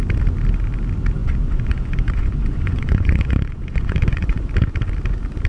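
Inside a vehicle's cabin on a bumpy dirt track: a steady low rumble of engine and tyres, with frequent short rattles and knocks as the vehicle jolts over the ruts.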